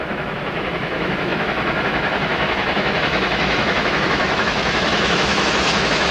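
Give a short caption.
Steam locomotive approaching with its train, its exhaust beats and running noise growing steadily louder as it draws near.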